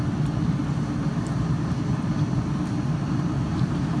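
A steady low mechanical hum runs throughout, with a few faint clicks as a wooden spoon stirs thick beans in an enamelled cast-iron pot.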